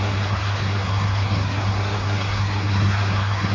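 Steady low hum of reef aquarium pumps, with an even hiss.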